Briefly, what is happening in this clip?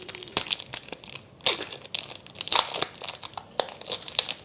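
Foil wrapper of a Pokémon booster pack being torn open and crinkled by hand: irregular crackling crinkles.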